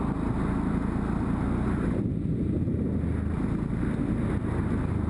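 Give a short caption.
Yamaha Ténéré motorcycle riding a gravel dirt track: the engine runs steadily under a heavy rush of wind and road noise.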